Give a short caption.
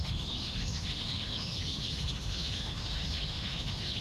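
Dense, steady chorus of high chirping birds, with a few dull knocks from the bamboo roof work.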